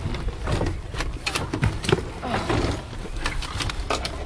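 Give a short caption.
Irregular clicks and rattles of bags and belongings being handled and packed, over a low rumble of wind on the microphone.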